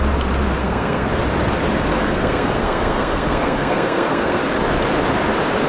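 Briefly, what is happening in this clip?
Water rushing steadily at a waterwheel.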